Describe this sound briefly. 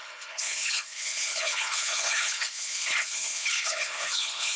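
Air-powered cut-off tool spinning a small abrasive wheel through the rusted sheet-steel skin of a truck door bottom.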